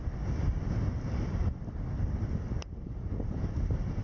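Heavy wind buffeting the microphone, over the steady rush of a shallow river ford. A single short click about two and a half seconds in.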